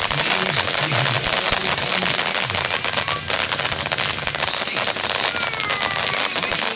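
Ground fountain firework spraying sparks with dense, rapid crackling throughout, from its crackling-star effect, with a couple of short, slightly falling whistles about five and a half seconds in.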